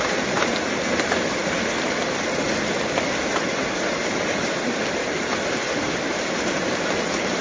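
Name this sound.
rain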